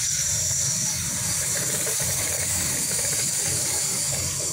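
Long, steady hiss of breath drawn in through clenched teeth with the lips parted: the sheetkari pranayama inhalation. It tapers slightly toward the end.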